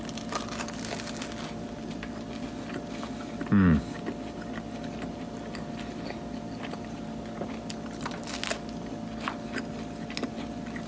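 A person chewing and biting into a toasted hoagie sandwich, with scattered small crunches of the crusty roll over a faint steady hum. About three seconds in comes a short sound from the eater's voice that falls in pitch, the loudest moment.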